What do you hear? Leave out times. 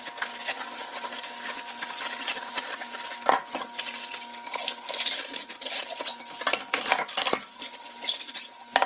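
Dishes being hand-washed in a stainless steel sink: glassware, plastic containers and utensils clink and knock as they are scrubbed and moved around.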